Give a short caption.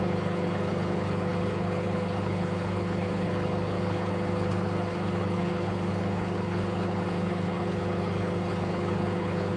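Microwave oven running: a steady, unchanging electrical hum.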